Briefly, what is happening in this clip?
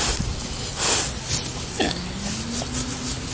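Pig lying down making short grunts and snuffles.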